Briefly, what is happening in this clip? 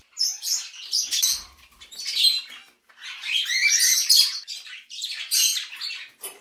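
A mixed flock of pet birds, cockatiels and budgies among them, chirping without pause in overlapping high calls. Wing flaps and low knocks come now and then.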